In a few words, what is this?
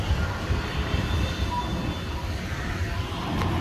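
motorcycle engine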